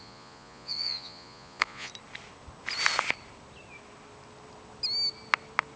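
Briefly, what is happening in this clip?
A bird calling over and over.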